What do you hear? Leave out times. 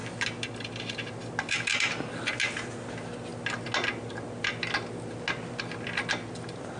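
Exhaust flange bolts and nuts being fitted by hand at a catalytic converter joint: scattered small metallic clicks, taps and scrapes of the hardware.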